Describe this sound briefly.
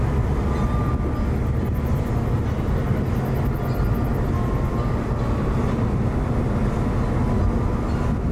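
Steady low rumble of a car driving on a highway, heard from inside the cabin: engine and tyre noise.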